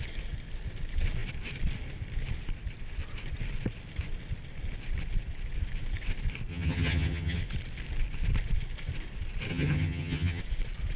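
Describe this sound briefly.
Mountain bike riding fast down a rough gravel and rock trail: tyres crunching over the surface, the bike rattling, and knocks over bumps, with wind rumbling on the camera microphone.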